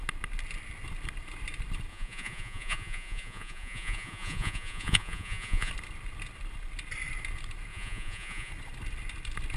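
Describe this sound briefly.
Mountain bike ridden over a dirt singletrack trail: a steady low rumble of tyres and wind on the microphone, with frequent clicks and rattles from the bike over bumps.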